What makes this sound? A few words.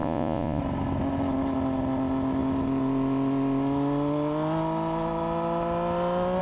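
motorcycle engine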